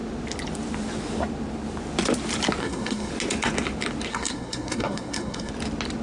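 A string of light, irregular clicks and taps, like typing, coming thickest in the middle, over a faint steady hum.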